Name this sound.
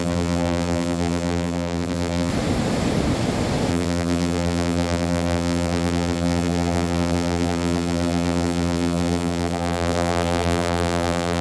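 water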